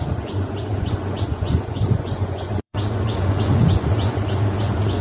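A bird chirping over and over in a steady series, about three short high chirps a second, over a steady low hum. The sound cuts out for a moment a little past halfway.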